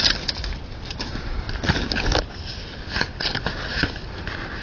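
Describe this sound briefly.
Foil Yu-Gi-Oh! booster pack wrappers crinkling and tearing open as they are handled.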